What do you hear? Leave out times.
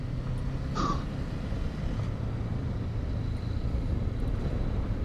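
2019 Honda CB500X's parallel-twin engine running steadily at riding speed on a gravel road, with tyre noise from the loose gravel.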